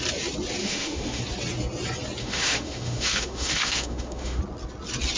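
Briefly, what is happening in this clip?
A thin plastic shopping bag rustling and crinkling in short, irregular bursts as it is grabbed and handled.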